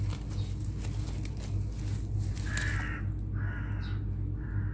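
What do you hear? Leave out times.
Two cats wrestling in dry grass and twigs, the dry stalks rustling and crackling in irregular bursts under their bodies and paws. A steady low hum runs underneath.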